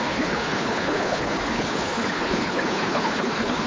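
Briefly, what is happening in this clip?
Steady rush of a river's current running through pocket water.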